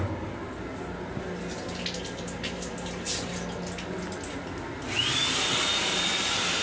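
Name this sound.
toilet flush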